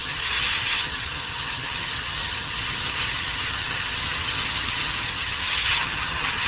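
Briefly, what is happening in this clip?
ATV engine running at road speed with wind rushing on the microphone.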